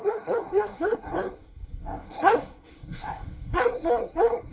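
German Shepherds barking from their cages: a quick run of short, yappy barks for about the first second and a half, then single barks spaced out, with several in quick succession near the end.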